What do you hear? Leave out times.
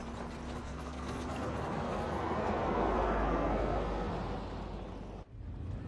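An old-style car drives past close by.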